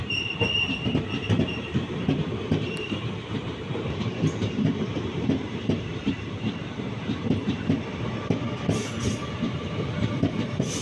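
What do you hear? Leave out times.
Indian Railways express coaches running through a station without stopping: a steady rumble with regular clickety-clack from the wheels crossing rail joints, growing louder.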